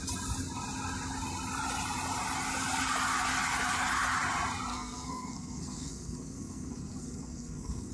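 A vehicle passing: its road noise swells over a couple of seconds and then fades, over a steady low hum.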